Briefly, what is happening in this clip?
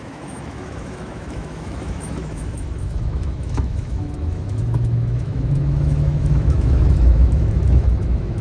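Car engine and road noise heard from inside a moving car's cabin, growing louder.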